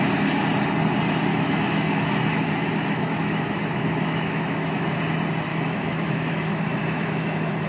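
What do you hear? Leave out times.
New Holland TC5080 combine harvester running steadily while cutting and threshing wheat.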